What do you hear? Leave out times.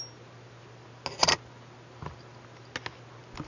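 A scattered run of light clicks and small metallic clinks from hand tools and fingers working on a scale ship model.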